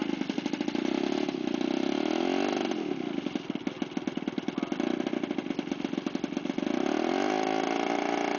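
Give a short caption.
3W 85 cc two-stroke gasoline engine of a large radio-controlled Spitfire, turning a three-blade propeller.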